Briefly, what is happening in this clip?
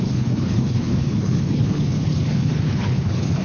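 Dense crowd of small motorcycles and scooters idling and riding slowly past, their many engines blending into one steady, loud drone.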